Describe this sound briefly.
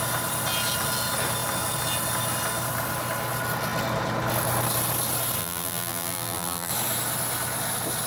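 Band sawmill running steadily, its blade ripping lengthwise through a mahogany log, with a constant high whine over the machine noise.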